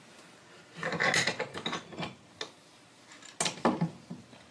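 Metal clinking and clattering as the cast-iron sheaves of a John Deere variator are handled in a bench vise. There are two short bursts of knocks and clicks, the louder about a second in and another about three and a half seconds in, with a lone tick between them.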